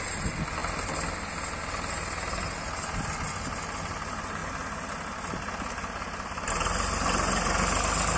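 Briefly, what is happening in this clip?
Tractor engine running a rotavator that churns clay.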